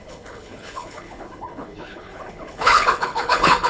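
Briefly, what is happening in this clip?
A flock of domestic chickens clucking softly while they peck for grain.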